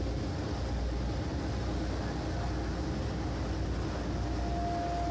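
Boat engine running steadily under way, with water and wind rushing past, heard from on board. A thin steady whine joins about four and a half seconds in.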